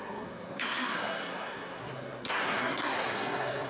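Baseball bat striking a ball twice, about a second and a half apart, each crack trailing off in the echo of a large indoor hall.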